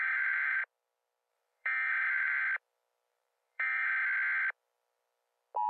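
Alert buzzer sounding three times: identical harsh buzzes, each just under a second long, about two seconds apart. Near the end a lower steady tone starts and holds.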